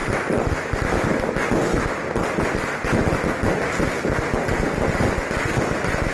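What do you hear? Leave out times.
Fireworks and firecrackers going off in a dense, continuous crackling barrage.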